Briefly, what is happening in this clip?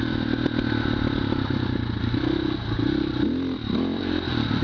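Dirt bike engine running close by under a rider, its pitch rising and falling as the throttle is opened and eased off over rough, muddy ground.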